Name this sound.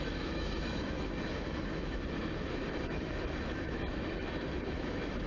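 freight train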